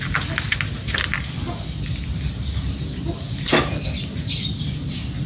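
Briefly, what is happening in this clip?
Small birds chirping in short scattered bursts.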